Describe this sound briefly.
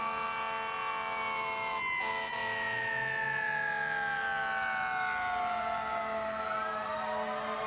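Siren wailing: one long, slow fall in pitch.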